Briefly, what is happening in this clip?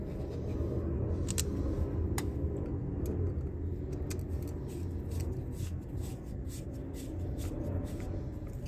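Scattered small clicks and taps of plastic and metal parts being handled and fitted together on an Ulka EP5 vibration pump during reassembly, with a screwdriver touching its plastic fittings, over a steady low hum.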